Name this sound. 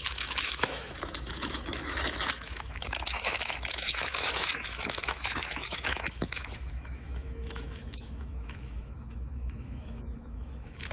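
plastic bag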